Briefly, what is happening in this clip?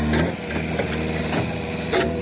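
JCB 3DX backhoe loader's diesel engine running under working load while the backhoe bucket scrapes through loose stones, with scattered clatters of rock.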